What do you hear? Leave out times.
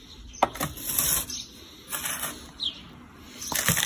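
Pointed steel trowel digging and scraping loose garden soil in many short, irregular strokes, scooping out the excess earth.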